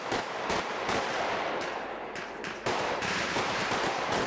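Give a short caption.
Fireworks going off in rapid succession: a dense run of pops and bangs from launches and bursting effects.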